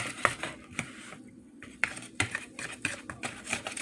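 Wire whisk stirring pancake batter in a bowl, its wires clicking and tapping quickly against the bowl's side, with a brief pause a little before the middle.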